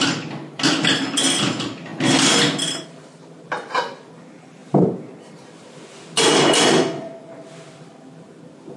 AMBKtchn sorting smaller kitchenware clattering
Here you can hear the process of me sorting out the dishes and small kitchenware. You can use this sound for your kitchen ambience bed to create a feeling of hustle and people working offscreen in a restaurant or some place like that.
ambience, household, active, field, cafe, recording, performed, restaurant, kitchen